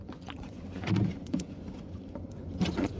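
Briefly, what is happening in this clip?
A small boat engine running steadily at a low hum, with a handful of sharp knocks and clicks over it.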